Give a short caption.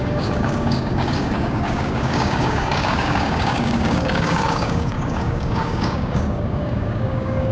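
City street traffic: a large vehicle's engine running with a steady low rumble and a wavering hum.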